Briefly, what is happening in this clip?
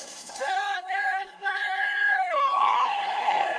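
Fulni-ô ritual chant starting up.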